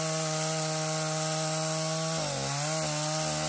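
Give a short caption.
Husqvarna two-stroke chainsaw running at full throttle, cutting through a log.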